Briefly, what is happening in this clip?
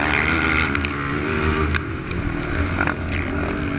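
Onboard sound of a 450cc single-cylinder four-stroke race ATV engine, revving up and down as the throttle opens and shuts around the dirt track. It drops off briefly a few times when the throttle is shut.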